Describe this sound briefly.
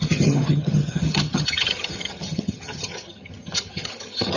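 Irregular rustling and light knocks at a wooden rabbit hutch with hay inside.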